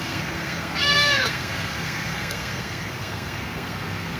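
Small ginger cat meowing once, a single call of about half a second, about a second in.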